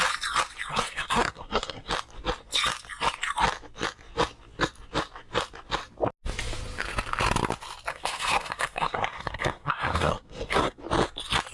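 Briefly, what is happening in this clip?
Frozen ice cubes bitten and chewed close to the microphone: dense, irregular crunching of ice breaking between the teeth.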